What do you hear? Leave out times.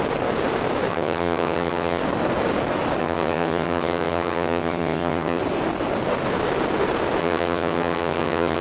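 Steady rush of wind buffeting the microphone, with water rushing along the hull, as a fishing boat runs across the lake at speed.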